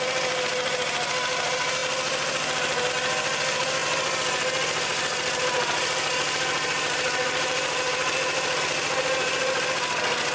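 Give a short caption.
Singtothong STT155 small tractor's single-cylinder diesel engine running steadily under load while it drives a PTO rotary tiller churning through soil.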